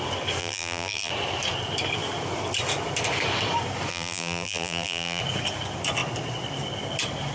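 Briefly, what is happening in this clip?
Hand tools and a metal cable terminal clicking and clinking in irregular short strikes as a new battery-to-starter cable is fitted.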